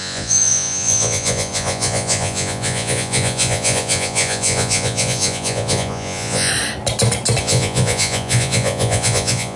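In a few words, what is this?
clicking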